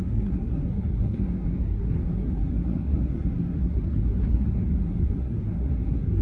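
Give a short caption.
Boeing 737-800's CFM56-7B turbofan engines running at taxi power, with the rumble of the airframe and tyres rolling over the taxiway, heard from inside the cabin. There is a steady low rumble.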